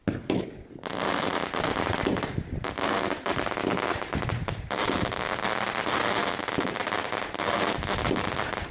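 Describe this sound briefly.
Low-noise fireworks going off in a dense, continuous crackle broken by brief gaps.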